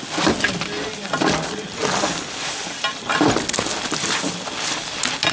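Ice being chipped with a long pole: several sharp strikes of the pole on packed ice, a second or two apart, with two in quick succession near the end.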